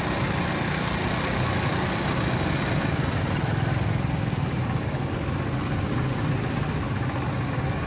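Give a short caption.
Busy city street traffic at low speed: motorcycle and auto-rickshaw engines running with a steady low rumble.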